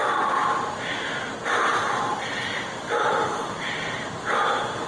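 A man breathing hard: four heavy breaths, about one every one and a half seconds, each starting sharply and fading. He is out of breath from fast exercise and is catching his breath while holding a front plank.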